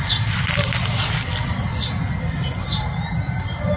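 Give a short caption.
Small birds chirping over and over, with a steady high-pitched hum and a low rumble beneath.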